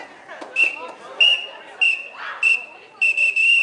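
Referee's whistle blown in about six short blasts, the last the longest, with faint voices of players and onlookers behind it.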